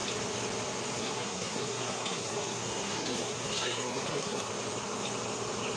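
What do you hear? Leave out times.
A steady, low buzzing hum that does not change, with faint hiss behind it.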